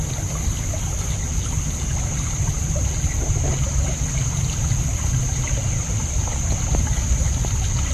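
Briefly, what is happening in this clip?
Shallow woodland creek running over a stony bed, a steady trickling and rushing of water, with a steady high-pitched whine over it throughout.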